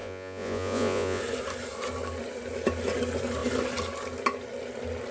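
Mutton pieces sizzling as they are stirred and fried down with a metal ladle in an aluminium pressure cooker, the ladle clicking against the pot a few times. The meat is being fried to dry off its liquid until the oil comes to the surface.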